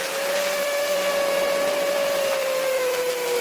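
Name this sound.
drone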